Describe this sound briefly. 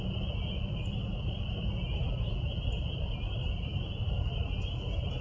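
Steady shrill chorus of many distant small calling animals, a dense pulsing trill that never stops, over a low rumble.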